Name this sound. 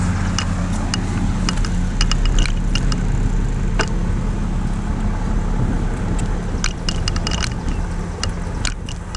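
road traffic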